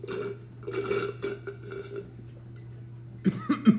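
Sucking up the last of the juice through a straw in a glass jar: a few noisy slurping draws in the first two seconds. Near the end comes a short burp of several low pulses sliding in pitch, the loudest sound here.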